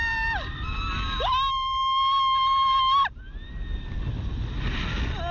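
A rider screaming during a fairground ride: long, steady-pitched screams, the highest held for about two seconds, with another starting near the end. Wind buffets the microphone throughout.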